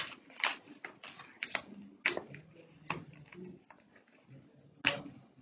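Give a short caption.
A sheet of paper being folded and creased by hand for an origami model: irregular sharp crinkles and crackles.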